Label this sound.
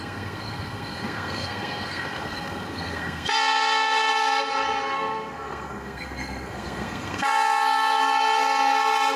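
train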